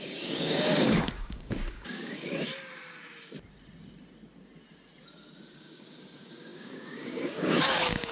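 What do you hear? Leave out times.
Traxxas X-Maxx electric RC monster truck driven in repeated bursts of throttle over wet, muddy ground: its brushless motor whines up and down in pitch with each run, over a rush of tyre and drivetrain noise. About five runs.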